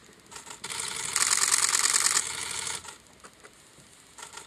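Camera shutters firing in fast continuous bursts of even clicking: one burst stops just after the start, a second runs for about a second and a half from around one and a half seconds in, then a few single clicks follow.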